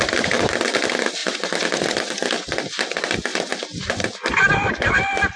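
Rapid, overlapping rifle and machine-gun fire from a dismounted infantry platoon: a dense stream of sharp cracks that thins out near the end.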